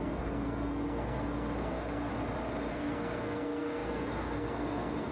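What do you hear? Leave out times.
Isumi Railway diesel railcars, KiHa 20-1303 and an Isumi 300-type, pulling away close by, their diesel engines running under power with a steady drone.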